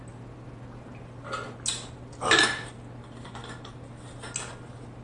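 A few short knocks and clicks as an insulated water bottle and its lid are handled after a drink, the loudest about halfway through, over a steady low hum.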